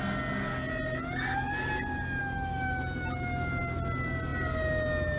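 Fire engine siren heard from inside the cab, its pitch winding slowly down, pushed back up about half a second in, then winding down slowly again, over the low rumble of the truck's engine.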